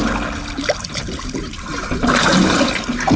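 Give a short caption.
Seawater sloshing and splashing at the side of a small boat, with a few louder splashes, as a hooked Rankin cod is brought up to the surface.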